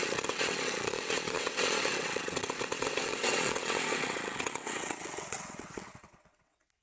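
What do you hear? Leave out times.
Stihl chainsaw running at full throttle as it rips lengthwise along a large log.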